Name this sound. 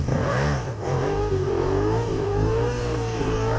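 motorcycle engine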